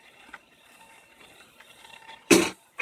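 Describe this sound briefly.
Small DC motor faintly whining as it drives a laser-cut cardboard planetary gear set.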